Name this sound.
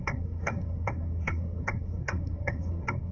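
car indicator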